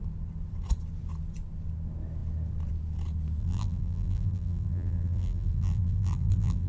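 Hair-cutting scissors snipping close to the microphone: about a dozen short, crisp snips at uneven intervals, the sharpest about a second in.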